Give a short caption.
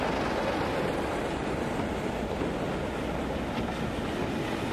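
A train made up of a Class 33 diesel locomotive and a Bulleid Pacific steam locomotive running past, its wheels clattering over the rails.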